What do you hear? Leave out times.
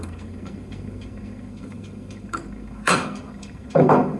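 Scattered light metallic clicks and taps of hand tools and small steel parts at a gear pump's shaft end, as a lock washer tang is bent up and the lock nut and lock washer are worked off the shaft, with tools set down on a wooden bench.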